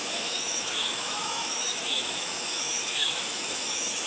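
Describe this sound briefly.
Steady high-pitched chorus of insects, with a regular pulsing running through it.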